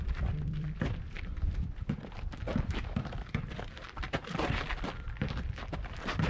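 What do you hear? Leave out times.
Knocks and scuffs of a pickup basketball game.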